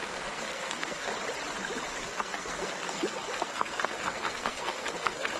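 River water running steadily, with quick, irregular taps from about two seconds in as a sharp knife chops garlic fine.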